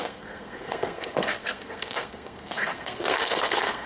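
Plastic wrapping on a packaged tray of mushrooms crinkling and rustling as it is lifted out of a basket and handled, in scattered crackles with a louder run of crinkling near the end.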